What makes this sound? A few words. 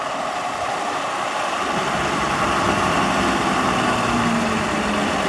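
truck engine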